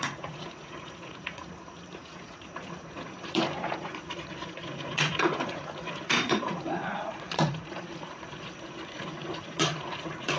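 Spatula knocking and scraping against the pot while tossing pancit noodles and cabbage, with about seven sharp knocks at uneven gaps. Underneath is a faint steady simmer as the liquid cooks off.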